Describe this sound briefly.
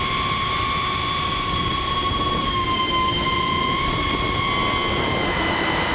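Brushless motors and propellers of a 150mm FPV quadcopter, heard through its onboard GoPro, whining steadily with a pitch that shifts with throttle.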